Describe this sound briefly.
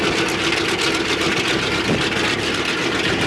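Left Shvetsov ASh-82T radial piston engine of an Ilyushin Il-14T airliner firing in a few uneven bursts as it catches.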